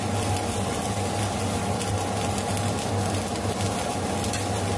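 Marinated pork chops and pork belly sizzling and crackling on a wire rack over a grill tray, over a steady low hum.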